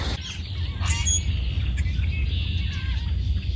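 Small birds chirping, short arched calls repeated several times, over a low steady rumble.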